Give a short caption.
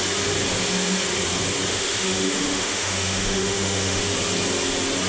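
Riccar 100 upright vacuum cleaner running steadily as it is pushed back and forth over a hardwood floor.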